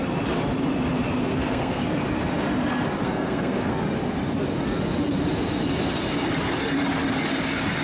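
Steel-wheeled heritage passenger carriages rolling past on a departing train, their wheels running over the rails in a steady, continuous rumble.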